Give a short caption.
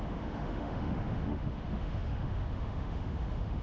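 A car driving: steady road and engine noise, heaviest in the low end.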